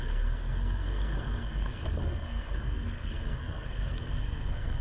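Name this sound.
truck engine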